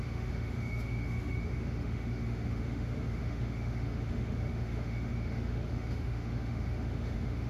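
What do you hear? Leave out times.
Steady low machine hum with a thin constant high whine, typical of room ventilation or air-conditioning.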